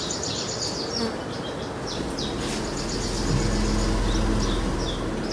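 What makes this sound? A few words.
rustling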